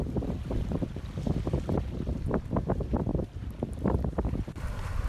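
Wind buffeting the microphone: a loud, irregular low rumble that swells and spikes in gusts.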